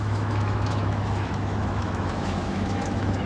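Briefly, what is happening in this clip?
A vehicle engine runs steadily with a low hum and a thin whine that slowly falls in pitch. Over it come scattered rustles and snaps from lemon branches and leaves as fruit is picked by hand.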